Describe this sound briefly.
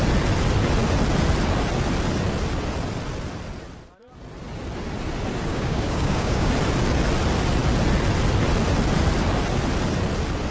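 Steady rushing noise of a waterfall, a dense even roar heaviest in the low end.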